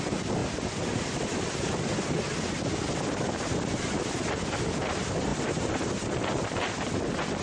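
Strong wind buffeting the microphone: a steady, rough rush of wind noise.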